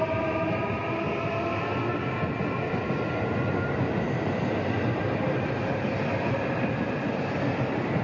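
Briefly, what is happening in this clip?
A JR Central 315 series electric multiple unit pulling away and accelerating.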